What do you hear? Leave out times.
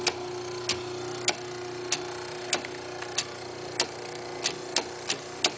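Electric motor running with a steady hum.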